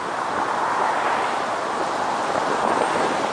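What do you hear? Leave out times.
Road noise from a vehicle driving through city streets.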